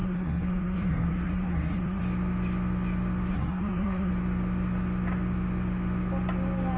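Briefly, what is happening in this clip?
Steady low electrical hum, with a few faint taps and scrapes of small plastic toys being handled.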